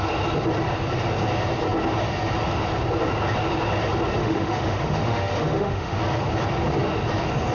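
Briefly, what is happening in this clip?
JR East E233-series electric train running along the line, heard from inside the front car: a steady rumble of wheels on the rails.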